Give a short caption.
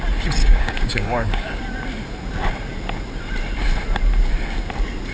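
Scattered shouts and calls from people on the slope, with short rising and falling voice glides. Under them runs a low rumble, with a few knocks from the camera jolting as its wearer climbs.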